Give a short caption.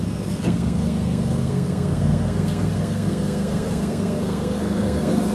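Petrol lawn mower engine running steadily just outside the window.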